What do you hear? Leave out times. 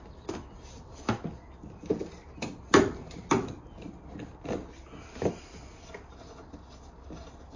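Ratchet and socket undoing the 15 mm retaining nut on a windscreen wiper arm: a run of sharp clicks at irregular spacing.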